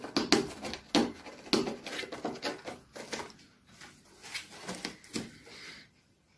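Oriental shorthair cat clawing and biting at the seam between the flaps of a closed cardboard box, trying to pry it open: a string of irregular scratches and scrapes on the cardboard, several a second, stopping near the end.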